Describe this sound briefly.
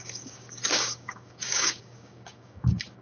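Plastic shrink wrap being torn and peeled off a sealed hockey trading-card box: a long run of short crackling tears and crinkles. A few dull knocks come from the cardboard box as it is handled.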